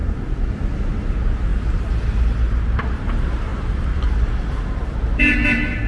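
Steady low rumble of city street traffic, with a short car horn toot lasting about half a second, about five seconds in.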